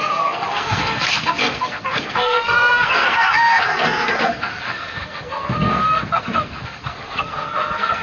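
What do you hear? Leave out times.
Chickens clucking continuously, with rooster crowing now and then. A few knocks come through as the hinged wooden-and-corrugated-metal lid of a boot-bath box is lifted and propped.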